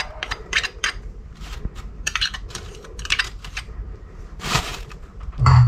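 A spoon tapping and scraping against a small plastic cup as chopped hot pepper is knocked into a plastic bag, a string of light irregular clicks, with a couple of louder rustles near the end.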